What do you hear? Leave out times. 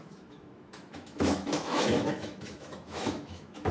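A cardboard box being cut open along its taped seam with a box cutter and unpacked on a tiled floor: irregular scrapes, rustles and knocks of cardboard.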